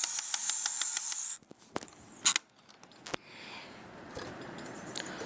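Small plastic toy train's mechanism clattering rapidly, about eight clicks a second, for roughly two seconds before it stops. A few separate sharp clicks follow, then a low rustle of plastic being handled.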